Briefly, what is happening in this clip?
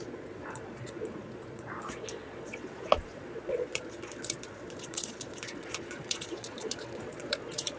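Oreo whipped cream being squeezed from a plastic piping bag into a plastic box.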